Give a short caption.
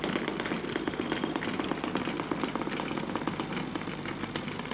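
OO gauge model train running: the Hornby Class 35 Hymek's electric motor whirring as it pulls its wagons, with a fast clatter of wheels clicking over the rail joints.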